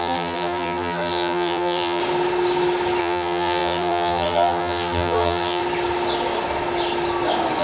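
House sparrows chirping, many short quick chirps one after another, over a steady droning tone that dies away near the end; a dull low thump about five seconds in.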